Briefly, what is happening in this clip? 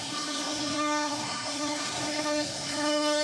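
CNC router spindle whining at one steady pitch as its bit carves a relief pattern into wood, over a hiss of cutting.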